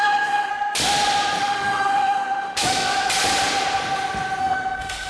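Kendo players' long, high kiai shouts, each held steady for a second or more, cut by sharp cracks of bamboo shinai strikes and stamping feet on the wooden floor about half a second in, about two and a half seconds in and near the end.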